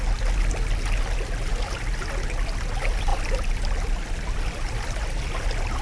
A small river flowing, called the Gambon.
Les Andelys, France, 21 September 2016